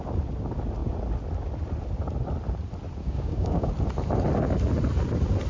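Wind buffeting the microphone: a steady low rumble, a little louder in the second half, with a few faint ticks.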